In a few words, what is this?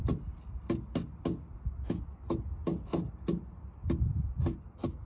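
plastic bottle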